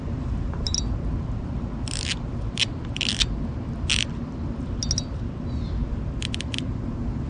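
Spinning reel being cranked to take in line: a handful of short, sharp mechanical clicks and scrapes between about a half and six and a half seconds in, over a steady low rumble.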